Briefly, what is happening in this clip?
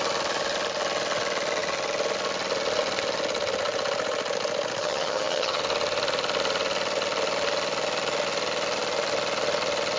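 DM-1 model steam engine running steadily and driving a small dynamo: a continuous fast mechanical running noise with a steady buzzing tone and a hiss.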